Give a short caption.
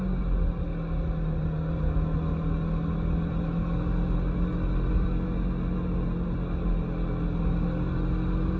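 Aprilia Tuono motorcycle engine running at road speed, heard from a camera on the bike with wind rumble.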